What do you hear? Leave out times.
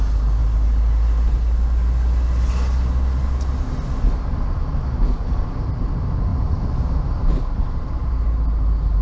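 Car driving slowly through streets: a steady low rumble of engine and tyres.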